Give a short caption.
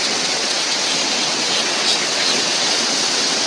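Steady, even wash of ocean surf breaking on the beach.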